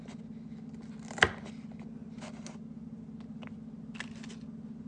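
Knife cutting through crisp lettuce on a cutting board: one sharp knock of the blade about one and a half seconds in, then a few softer crunching cuts.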